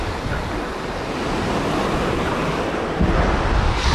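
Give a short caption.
Small waves breaking and washing up a sandy beach, with wind buffeting the microphone in a steady low rumble.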